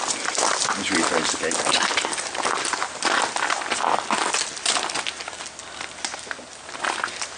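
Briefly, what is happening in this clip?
Footsteps and rustling handling noise with scattered clicks as people move about in the dark, with low, indistinct voices.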